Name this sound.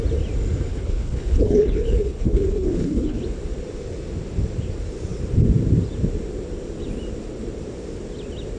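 wind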